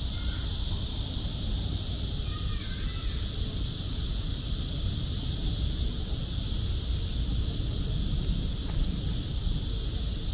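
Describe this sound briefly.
Steady high-pitched drone of cicadas in the trees.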